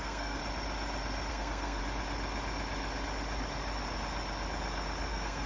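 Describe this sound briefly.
Volvo FH truck's diesel engine running at a steady idle while driving the hydraulics of its knuckle-boom crane as the boom unfolds, with a steady high whine over the engine.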